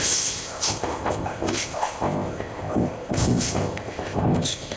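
Boxers sparring: irregular flurries of gloved punches landing on gloves and padded headgear, each a sharp smack, with short hissing bursts among them.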